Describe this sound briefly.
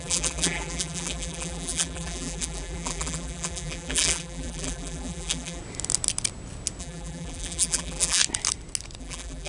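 Foil booster-pack wrapper crinkling and tearing in scattered sharp crackles as it is pried open by hand.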